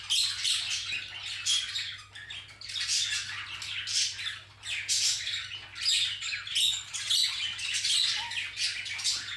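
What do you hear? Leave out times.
A rainbow lorikeet chattering and squawking as it rummages and tosses through a pile of wooden popsicle sticks, the sticks clicking and clattering against one another in quick, irregular bursts.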